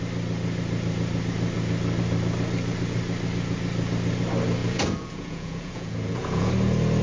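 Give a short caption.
A vehicle engine idling steadily, with a few sharp knocks now and then.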